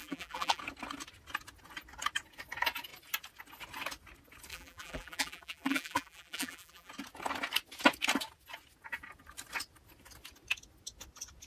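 Hands handling and tucking bundled wires and plastic connectors into the scooter frame beside the motor controller: irregular rustling and light clicks that stop near the end.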